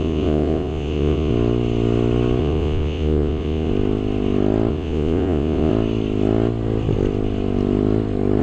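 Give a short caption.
Kawasaki KLX/D-Tracker's single-cylinder four-stroke engine running hard through a circle wheelie.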